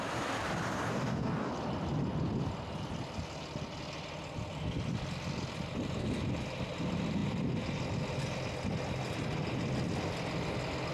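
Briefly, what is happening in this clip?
Narrow-gauge diesel locomotive approaching slowly along the track, its engine running and growing steadily louder as it draws close.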